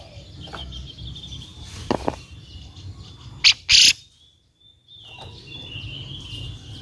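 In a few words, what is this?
bulbul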